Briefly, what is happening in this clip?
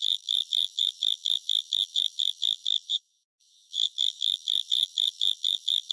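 Grasshopper stridulating.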